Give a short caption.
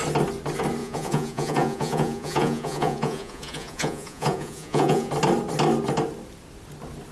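Drill press chuck being worked by hand to fit the insert-driving tool.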